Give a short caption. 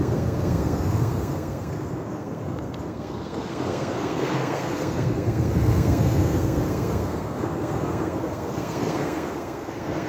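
Small sea waves breaking and washing up a pebbly shore.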